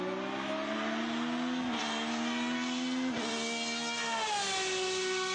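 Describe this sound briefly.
Osella PA 27 hillclimb sports-prototype race car accelerating hard past at high revs.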